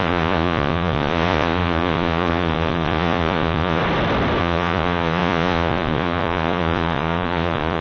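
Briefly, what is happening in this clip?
Loud wind rush on the microphone of a camera riding on a flying radio-controlled model plane, over the whine of the plane's motor and propeller.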